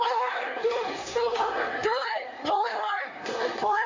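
Several people exclaiming and laughing, with drawn-out rising-and-falling "ooh" sounds, and a few sharp knocks or claps between them.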